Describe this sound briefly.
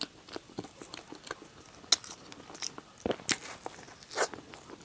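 A person biting and chewing a flaky, crusty pastry sandwich: many sharp crunches and crackles of the crust with chewing in between.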